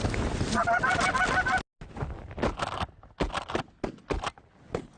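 Rapid goose honks and clucks, quick repeated notes at two steady pitches, which cut off suddenly about two seconds in. A scatter of short, sharp clicks and knocks follows.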